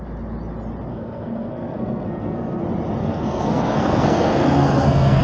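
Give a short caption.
A motor vehicle approaching on the road.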